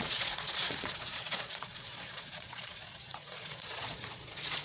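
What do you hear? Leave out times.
Rabbits munching leafy green fodder: crisp crunching and rustling of leaves with many small clicks.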